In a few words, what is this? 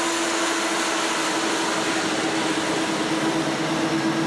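freight train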